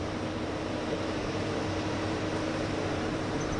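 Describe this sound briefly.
JCB 3CX backhoe loader's diesel engine running steadily while its backhoe arm is raised, with a low engine hum.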